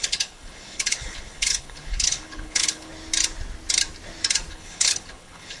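Ratcheting wrench clicking on each back-swing as a brake caliper bolt is run in: a steady series of sharp clicks, about two a second.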